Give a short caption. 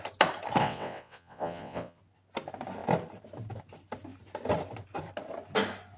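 Rustling, crinkling handling noise with small clicks, in irregular bursts with short pauses: the plastic sheet set up to catch coolant and clothing rubbing as a hand works around the thermostat housing.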